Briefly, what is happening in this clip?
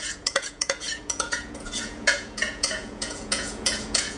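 A small gold fork clinking and scraping against a ceramic bowl as canned tuna is broken up and stirred: a quick, irregular run of light taps.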